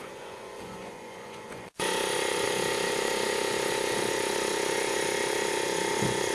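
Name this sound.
machine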